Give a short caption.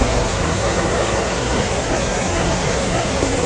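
Steady, even rush of a waterfall, with no breaks or changes.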